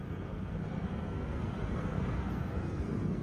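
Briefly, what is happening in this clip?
City street traffic at a busy intersection.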